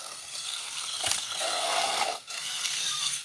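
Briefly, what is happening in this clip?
Small toy RC off-road car running through grass.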